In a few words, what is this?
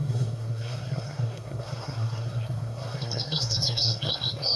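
RC truck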